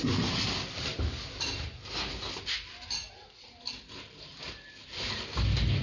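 Plastic bag rustling and small metal plumbing parts clinking as they are handled, in irregular clicks and knocks. A low rumble comes in near the end.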